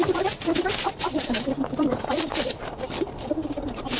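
Dry, dead plant leaves rustling and crackling as they are pulled and handled, with short, frequent clucking bird calls over it.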